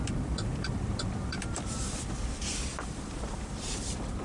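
A vehicle running with a steady low rumble, with a run of light ticks, about three a second, over the first couple of seconds and one sharper click about three seconds in.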